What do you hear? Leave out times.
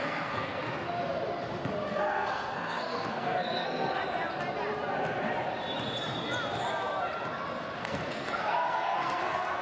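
Basketball bouncing on a hardwood gym floor during play, with voices of players, coaches and spectators going on throughout, echoing in a large hall.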